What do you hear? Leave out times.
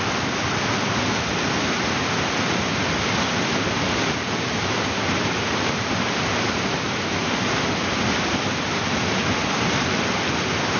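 Mountain creek rushing as whitewater over boulders and small drops: a steady, unbroken rush of water noise.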